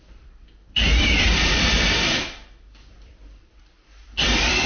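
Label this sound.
drill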